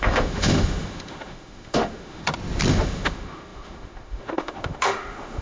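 A few short scuffing thuds, then a sharp metallic clack with a brief ring about four and a half seconds in, from a pickup's hood latch and hood as the hood is raised.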